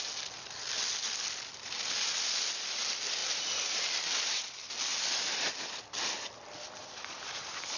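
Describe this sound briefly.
Plastic bag crinkling and rustling as it is handled close to the microphone, in uneven loud spells with short pauses.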